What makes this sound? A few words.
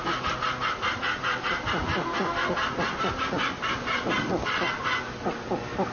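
poultry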